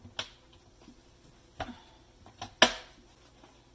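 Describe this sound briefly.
Scattered light clicks and knocks of plastic parts being handled and fitted into the base of a dishwasher tub, about five in all.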